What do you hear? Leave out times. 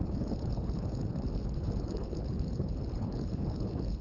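Steady rush of wind and road noise from a moving bicycle, picked up by a camera mounted on the bike, with wind buffeting the microphone.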